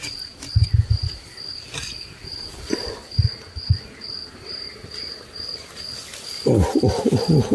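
Crickets chirping steadily, about two or three high chirps a second. There are a few dull knocks as the dough-sealed lid of the clay pot is worked loose, and a brief voice near the end.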